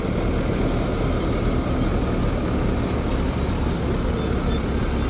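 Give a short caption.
Fiat tractor's diesel engine running steadily, driving a belt-driven crop thresher, the two machines blending into one dense, continuous mechanical din.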